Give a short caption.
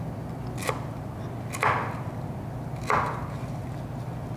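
Chef's knife chopping a bundle of flat-leaf parsley on a wood-fibre composite cutting board.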